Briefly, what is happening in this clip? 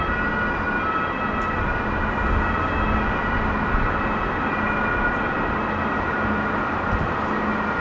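An electric train approaching on the station tracks: a steady rumble with several high, sustained whining tones that shift slightly as it comes in.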